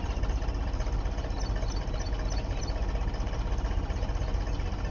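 Tractor engine running steadily at a constant speed, driving a belt-driven water pump.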